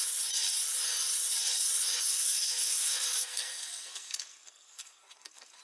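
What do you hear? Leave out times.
Wood lathe turning a wooden cylinder while a hand-held turning tool cuts into it, a loud continuous scraping hiss of shavings coming off the spinning blank over the lathe's steady hum.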